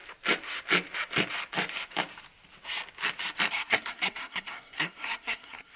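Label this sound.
paper cutting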